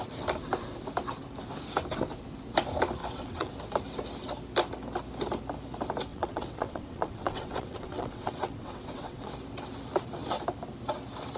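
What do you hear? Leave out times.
A cloth rubbing and wiping over the plastic housing of a Shark Vertex upright vacuum, a faint, irregular scratchy scrubbing with many small scuffs and clicks as the vacuum is handled.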